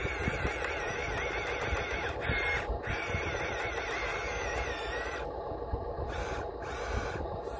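Electric motor whine of a Huina RC excavator working its arm, wavering up and down in pitch in stretches of a few seconds, breaking off about five seconds in with a couple of short blips after.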